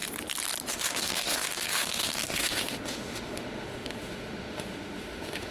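A 2009 Donruss Certified football card pack's foil wrapper being torn open and crumpled: dense crinkling and crackling for about three seconds, then only faint handling.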